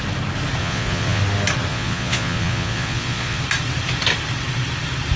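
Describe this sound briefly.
Bean sprouts and pork sizzling in a frying pan, a steady hiss over a low hum, as they are stir-fried with chopsticks.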